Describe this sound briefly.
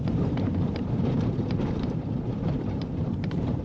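Car driving along a rough dirt track, heard from inside the cabin: a steady low rumble of tyres and suspension with scattered clicks and knocks.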